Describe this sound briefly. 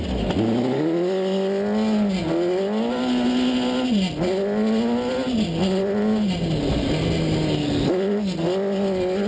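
Kawasaki ZX-10R inline-four motorcycle engine powering a sand-rail buggy, heard onboard while driven hard.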